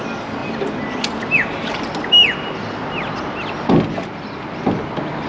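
Birds calling with a few short falling whistles, followed by a sharp knock about four seconds in and a softer knock a second later.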